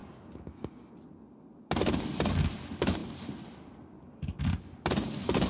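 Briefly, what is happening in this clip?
Fireworks display.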